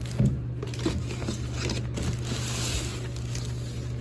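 Packaging being handled during an unboxing: a single sharp knock about half a second in, then faint crinkling and rustling, over a steady low hum.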